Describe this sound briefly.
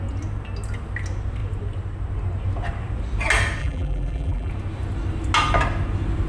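A serving spoon knocking and scraping against a pan and a ceramic bowl while coconut-milk curry is spooned out, with sauce dripping. There are a few sharp clinks.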